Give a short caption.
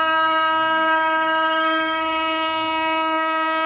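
WAP-7 electric locomotive's horn.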